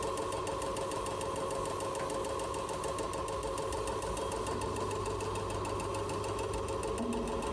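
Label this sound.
machine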